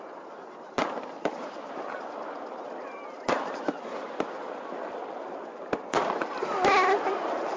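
Aerial fireworks bursting in a series of sharp bangs, the strongest about a second and a half and three and a half seconds in, with several more near the end, over a steady hiss of noise. The audio is played back sped up.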